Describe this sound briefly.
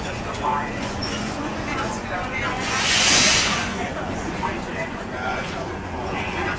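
Interior of an articulated city bus on the move: a steady engine and road drone.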